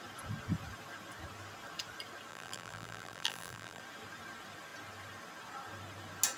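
Ice cubes clinking against a steel bowl of ice water: a few faint, scattered clicks and soft knocks, the loudest a double click about six and a half seconds in.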